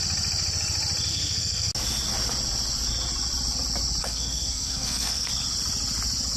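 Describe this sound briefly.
Insects chirping outdoors.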